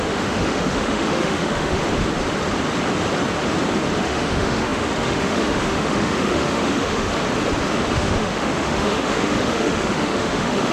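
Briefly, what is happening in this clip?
Steady rushing of river current, an even hiss of flowing water with no change in level.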